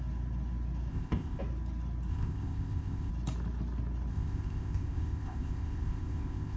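Steady low hum, with a few light clicks of forks against plates and bowls: two close together about a second in and one a couple of seconds later.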